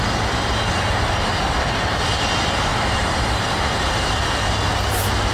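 Steady low rumble of distant engine noise, with a faint hiss over it and a brief rustle about four and a half seconds in.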